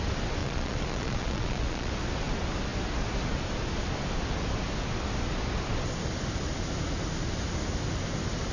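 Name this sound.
pink noise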